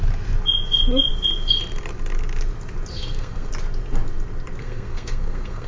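Thick blended marinade being poured over raw chicken thighs in a metal baking pan, with soft wet patter and handling noise. About a second in, five short, identical high peeps sound in quick succession.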